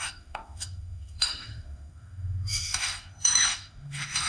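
A metal spoon clinking and scraping against a bowl while scooping out fresh cream: a few sharp ringing clinks, the loudest about three and a half seconds in, with softer scraping between.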